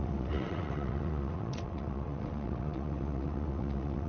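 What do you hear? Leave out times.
Steady low engine and road drone inside a truck's cab cruising on the highway, with a few short clicks now and then.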